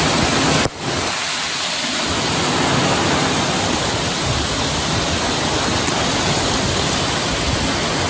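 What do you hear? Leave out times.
Torrential typhoon rain pouring down as a steady hiss, mixed with muddy floodwater rushing over stone steps.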